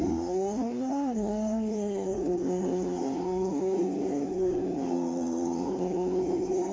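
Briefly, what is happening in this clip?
Motorcycle engine heard from on board while riding, its pitch rising and falling with the throttle, with several quick sharp swoops up and down.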